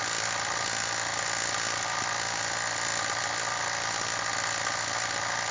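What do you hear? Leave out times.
Hilti brushless impact driver hammering steadily under load as it drives a hex-head lag screw into a wooden log.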